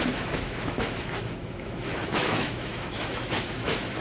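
A bag rustling in irregular bursts as a piece of clothing is pulled out of it.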